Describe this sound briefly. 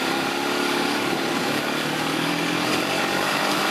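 A 1988 Kawasaki Mojave 250's single-cylinder four-stroke engine running as the quad is ridden around a dirt course. Its pitch rises and falls again and again as the throttle is worked.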